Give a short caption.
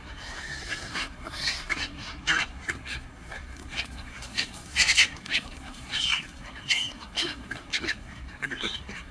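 Geese and ducks calling close by: frequent short honks and quacks overlapping one another, over a steady low rumble.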